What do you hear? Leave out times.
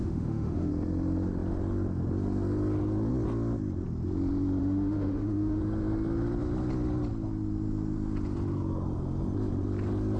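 Honda XR200R's single-cylinder four-stroke engine running loud under load, its pitch repeatedly climbing and dropping as the throttle is worked and gears change. A few sharp knocks and rattles come through.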